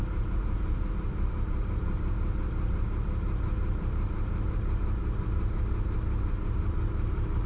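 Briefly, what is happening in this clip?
Chenglong concrete mixer truck's diesel engine running steadily under way, heard from the driver's cab as a constant low rumble with a steady engine drone.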